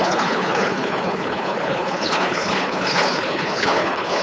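Small birds chirping: several short, high chirps, mostly from about two seconds in. Under them runs a steady outdoor background with a faint low hum.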